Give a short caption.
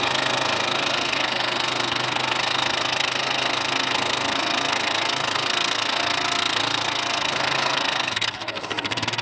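Yamaha ATV's engine running steadily at low revs as the quad crawls slowly over rock, with a few brief dips in the sound.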